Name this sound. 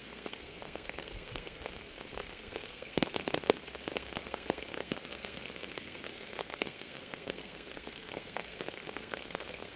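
rain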